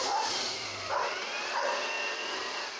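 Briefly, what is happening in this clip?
Automated side-loader garbage truck working a cart.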